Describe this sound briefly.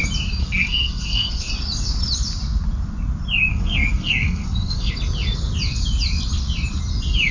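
Small songbirds singing and calling in short repeated phrases.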